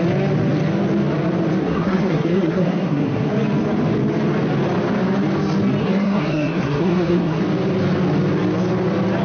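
A pack of BriSCA F2 stock cars racing: several engines run together in a loud, steady drone, their revs rising and falling as they lap.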